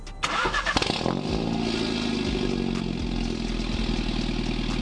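Mini Cooper engine started: a short crank and a click in the first second, then the engine catches, revs up a little and settles into a steady idle heard at the tailpipes.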